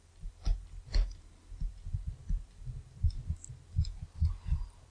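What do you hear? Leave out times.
Irregular soft low thumps on the desk.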